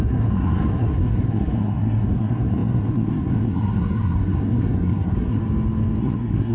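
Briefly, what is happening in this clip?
Boeing 737-800's CFM56 jet engines spooling up for takeoff, heard from the cabin over the wing: a loud, steady rumble under thin engine whines that slowly rise in pitch.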